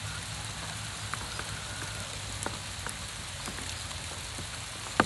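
Light rain falling on water and grass: a steady patter with scattered drop ticks, and one sharper tick about five seconds in.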